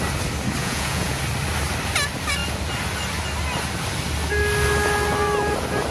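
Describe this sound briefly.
Water rushing and splashing past a small boat under way, with wind buffeting the microphone and a low rumble underneath.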